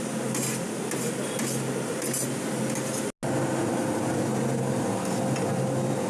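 Metal cleaver and tongs chopping chicken shawarma meat on a steel griddle: sharp metallic clinks, most of them in the first half, over a steady hum. The sound drops out for an instant a little past halfway.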